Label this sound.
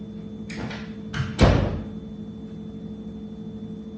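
door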